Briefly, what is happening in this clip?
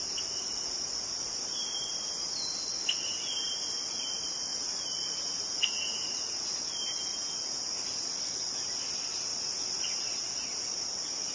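Crickets chirping: a steady high trill.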